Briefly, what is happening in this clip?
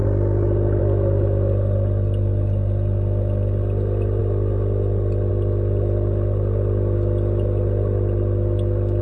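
Steady machine hum with a strong low tone, picked up by a microphone underwater in an aquaponics fish tank, with a few faint ticks scattered through it.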